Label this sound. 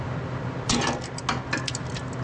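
angle grinder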